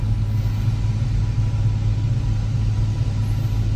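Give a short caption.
Case IH combine harvester running steadily while harvesting soybeans, a continuous low engine and threshing rumble that holds an even pitch and level.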